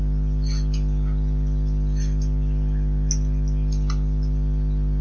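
Typing on a computer keyboard: scattered light key clicks over a steady low electrical hum.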